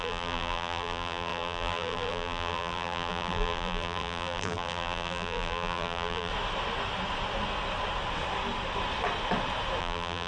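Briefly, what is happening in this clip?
Steady road and tyre noise heard inside a car cabin at highway speed, around 100 km/h, with a few faint short clicks.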